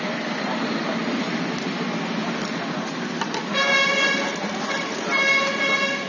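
A vehicle horn sounds twice, each blast about a second long and a single steady note, over a steady background of road traffic.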